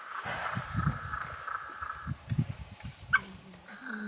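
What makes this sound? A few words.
bird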